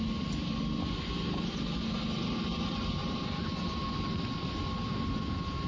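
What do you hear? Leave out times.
Steady machine hum with a low rumble and a thin constant whine, typical of the pump-house water pump running.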